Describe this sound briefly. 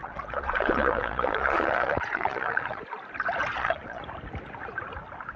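Shallow river water splashing and gurgling, with scattered clicks and scrapes.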